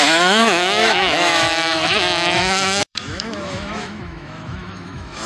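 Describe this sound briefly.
Youth motocross bike engine revving hard, its pitch climbing and dropping again and again with throttle and gear changes.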